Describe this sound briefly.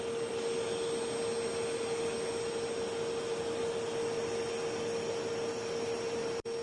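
Eureka Lightspeed 4700 upright vacuum starting up and running steadily, with a strong steady whine over the rush of air; its brush roll cannot be switched off and spins throughout.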